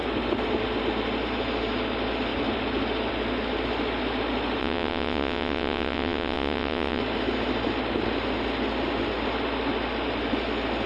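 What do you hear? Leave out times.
Steady road, tyre and engine noise of a moving car, heard from inside the cabin, with no change in pace.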